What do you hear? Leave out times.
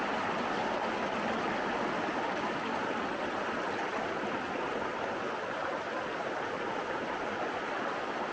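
Water rushing steadily down waterfall cascades in a forest burn.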